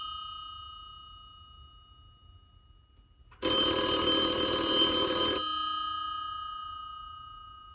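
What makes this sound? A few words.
telephone bell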